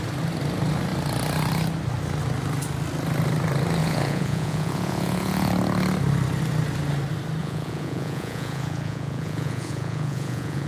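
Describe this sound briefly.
Several quarter midget race cars with Briggs & Stratton Animal single-cylinder four-stroke engines racing on a small oval, making a steady engine drone.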